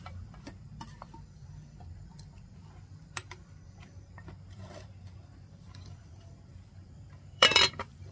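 Scattered light clicks and knocks over a steady low hum, with one louder clatter about seven and a half seconds in.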